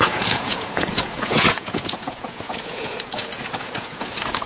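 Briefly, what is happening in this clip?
Dogs roughhousing with an Australian Shepherd-mix puppy on dirt: scuffling paws and bodies.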